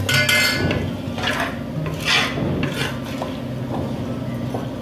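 Wooden spatula stirring rice in water in an aluminium pot: a sharp knock at the start, then several scraping, knocking strokes against the pot.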